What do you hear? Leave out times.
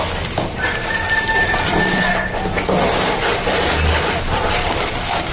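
Plastic bag wrapping and a cardboard box rustling and crinkling under handling.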